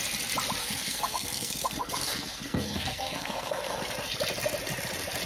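Rinse water running from a siphon tube into a stainless steel kitchen sink, with many small plinking drips, as the water is drained off soaking wild bird seed. A single knock sounds about two and a half seconds in.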